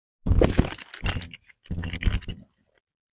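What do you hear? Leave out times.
A man's voice speaking in three short phrases, with dead silence between them.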